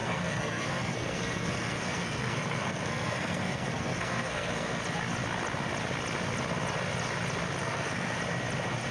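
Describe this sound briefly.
Mil Mi-8 military helicopter hovering low: a steady, loud blend of main-rotor noise and twin turboshaft engine sound, with a faint high whine held throughout.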